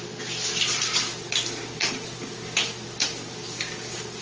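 Hands patting and slapping witch hazel toner onto a freshly shaved face and neck: a series of light, irregular slaps, about seven in all.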